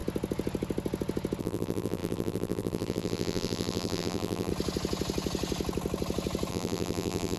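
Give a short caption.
Homemade circular-saw sawmill running under power, a steady engine drone with a hiss from the blade cutting a teak beam.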